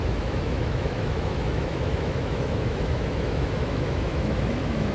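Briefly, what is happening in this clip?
Steady rush of water pouring over a wide, stepped river weir.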